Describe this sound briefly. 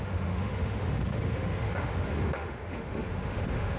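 Cars driving across the railroad crossing as the gate arms rise, over a steady low rumble with wind buffeting the microphone.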